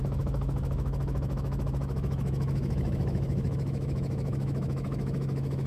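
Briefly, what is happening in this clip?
Helicopter engine and rotors running steadily, heard from inside the cabin as a constant low drone with a strong, unchanging hum, as the helicopter descends to land.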